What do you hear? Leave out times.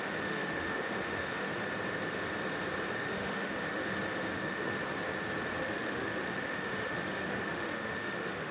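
A tugboat's engine running steadily, heard on board, with a constant high whine over a steady rushing noise.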